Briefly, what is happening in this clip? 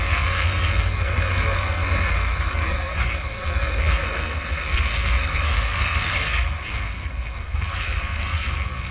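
Steady wind rush and buffeting on the camera microphone of a Yamaha XJ600 Diversion motorcycle under way, with its air-cooled inline-four engine and the tyre noise muffled beneath.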